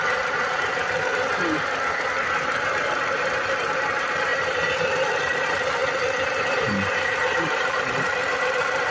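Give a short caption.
Car engine idling steadily with the hood open, making a noise the owner says is not normal.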